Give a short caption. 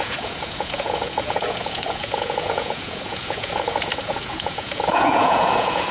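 Underwater ambience picked up by a camera in a waterproof housing: a steady crackle of scattered sharp clicks over a faint steady high tone.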